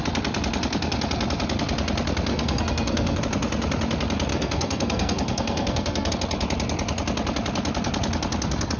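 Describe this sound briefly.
The boat's open flywheel engine, a stationary diesel, running steadily with a fast, even chugging beat as it drives the boat along.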